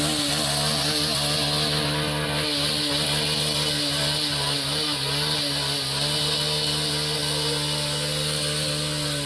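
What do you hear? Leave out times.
Honda SP 125's single-cylinder four-stroke engine held at high revs under heavy load as the rear wheel churns through deep mud and water.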